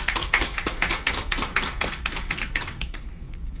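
A few people clapping, a brisk patter of separate hand claps that thins out over the last second or so.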